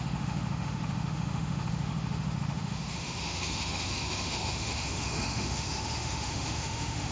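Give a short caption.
The engine of a homemade bandsaw mill runs steadily, driving the band blade.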